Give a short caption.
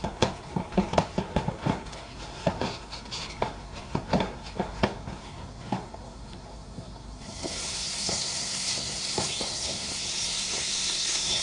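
Light taps and clicks of a silicone oil brush working oil over a hot ridged grill pan.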